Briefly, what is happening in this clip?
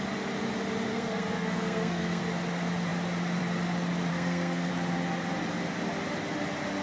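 Steady roar of a fast-flowing, flooded mountain river in white-water rapids.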